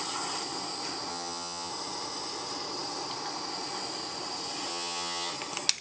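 Handheld kitchen blowtorch flame hissing steadily as it caramelizes the sugar topping of a crème brûlée. The hiss cuts off with a sharp click about five and a half seconds in.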